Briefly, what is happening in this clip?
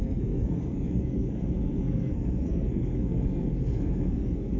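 Airliner's underwing turbofan jet engine at climb power, heard inside the cabin: a steady, loud low rumble with a faint steady whine above it.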